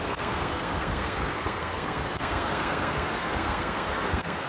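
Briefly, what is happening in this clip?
Heavy rain pouring onto a wet road and puddles: a dense, steady hiss of drops.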